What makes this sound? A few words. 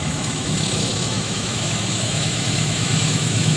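train horn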